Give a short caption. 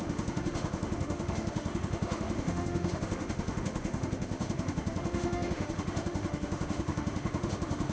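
Small fishing boat's engine running steadily while the boat trolls under way.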